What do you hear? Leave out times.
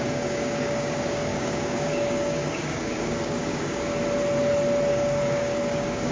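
Air-float table's blower running steadily.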